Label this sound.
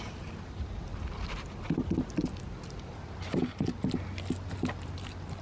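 skimmer and colander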